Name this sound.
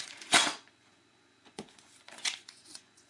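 plastic bag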